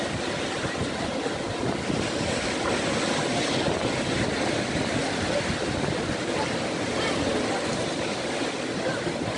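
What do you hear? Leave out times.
Sea waves breaking and washing against a stone sea wall.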